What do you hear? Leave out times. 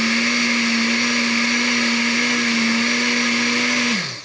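Electric countertop blender running, blending a mango and milk shake.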